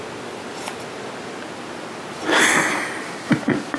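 Grooming scissors snipping hair around a dog's face. A brief rasping noise comes a little past halfway, then three quick, sharp snips near the end.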